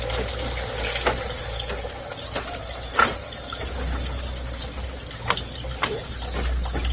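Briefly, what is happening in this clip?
Water trickling and splashing.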